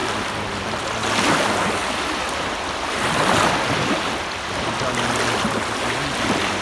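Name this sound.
sea waves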